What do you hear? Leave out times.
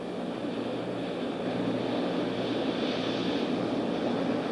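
Bell OH-58 helicopter's Allison T63 turboshaft idling with the rotor turning, heard from inside the cockpit: a steady high whine over a low hum and broad rushing noise. The engine is idling to cool down before shutdown.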